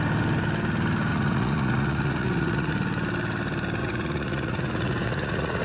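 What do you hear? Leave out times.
Two-wheel walking tractor's single-cylinder diesel engine chugging steadily with a fast, even knock while it hauls a loaded trailer of rice sacks through mud.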